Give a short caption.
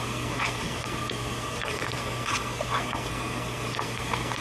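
Irregular light clicks and rustles, about a dozen short ones, from a cat pawing and nosing right at the camera, over a low steady hum.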